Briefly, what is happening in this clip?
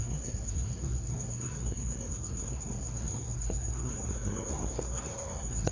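Crickets chirping in a steady high-pitched trill, with a low background hum and a few faint knocks.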